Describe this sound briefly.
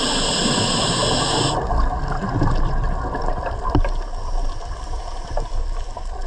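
Scuba diver breathing through a regulator, recorded underwater.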